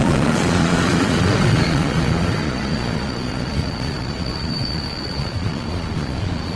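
Container flat wagons of a freight train rolling past at speed: a steady rumble of wheels on rail, with a thin high-pitched wheel squeal that sets in about one and a half seconds in and holds steady.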